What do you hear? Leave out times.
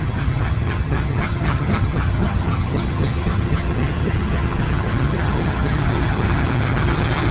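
Loaded steel coal hopper cars of a freight train rolling past: a steady rumble of wheels on the rails, with a rhythmic clickety-clack of wheels over the rail joints.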